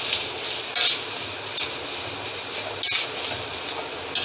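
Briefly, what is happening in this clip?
Steel spoon scraping and stirring mashed boiled potatoes around an aluminium kadhai, coating them in the fried spice masala.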